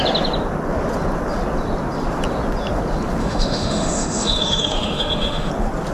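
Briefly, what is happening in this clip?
Small songbirds singing short trilled phrases several times over a steady outdoor background hiss.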